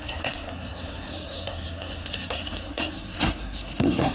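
Stirring thick batter in a glass bowl, the utensil clicking and scraping against the glass, with two louder knocks about three and a half and four seconds in.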